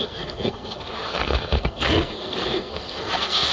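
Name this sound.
footsteps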